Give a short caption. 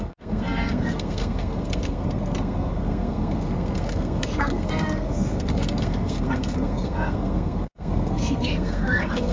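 Steady road and engine noise inside a moving van's cabin, with faint voices over it.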